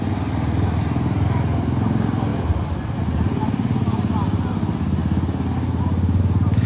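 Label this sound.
motorcycle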